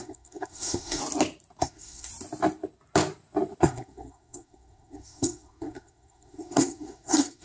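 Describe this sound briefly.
Hands working at the packing tape on a cardboard box: scattered scratches, taps and scrapes of fingers and tape on cardboard.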